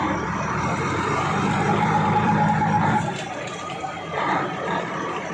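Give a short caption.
Truck engine heard from inside the cab, pulling under load as the trainee drives off. The engine note strengthens.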